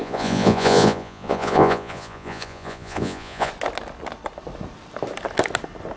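Handling noise from a camcorder being picked up and carried: rustling of hands and clothing against the camera, a sharp knock about one and a half seconds in, then scattered clicks and knocks as it moves.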